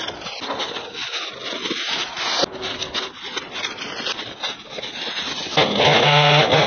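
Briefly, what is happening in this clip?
Rustling and crunching of cut brush and footsteps on debris.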